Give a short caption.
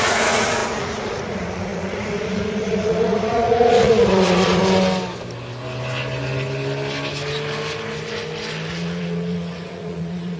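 High-performance sports car engines passing at speed on a racetrack.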